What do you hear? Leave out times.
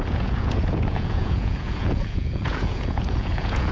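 Wind buffeting the camera microphone on a fast mountain bike descent, with tyres rolling over a loose dirt trail. Frequent sharp knocks and rattles come from the bike over bumps.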